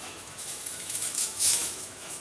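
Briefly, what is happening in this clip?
Dried rosemary needles rustling and crackling as they are dropped onto a heap, in several short bursts of dry crackle.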